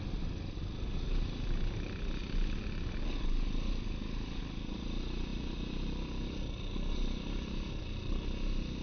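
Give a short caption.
Dirt bike engine running under way with wind rumbling on the microphone.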